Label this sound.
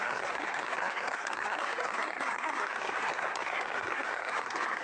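applause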